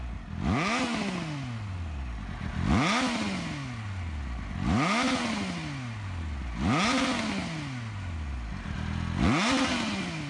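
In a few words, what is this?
motorcycle exhaust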